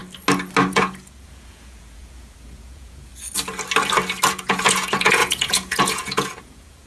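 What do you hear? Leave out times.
A thin metal utensil stirring water in a clear plastic tub, with splashing and quick clicks and taps as it knocks against the tub's sides.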